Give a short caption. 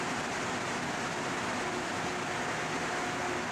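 Montreal Metro MR-73 rubber-tyred train running into the station alongside the platform: a loud, steady rushing noise.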